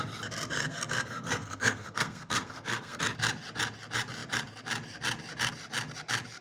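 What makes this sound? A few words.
jeweler's saw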